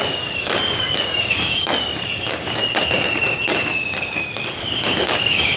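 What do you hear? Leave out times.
Fireworks going off in quick succession: many sharp bangs and crackles.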